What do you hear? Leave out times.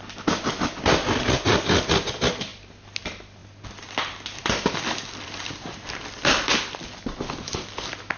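Cardboard box and packing tape being pulled, torn and cut open by hand.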